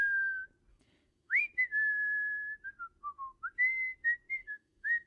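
A person whistling a wandering tune: held notes with slides up and down between them, broken into short phrases.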